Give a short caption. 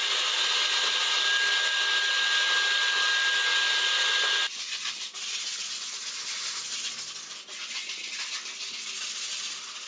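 Canister vacuum cleaner running steadily with a thin high whine, sucking crumbled old foam off a bare car headliner board.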